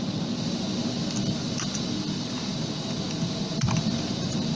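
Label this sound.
computer clicks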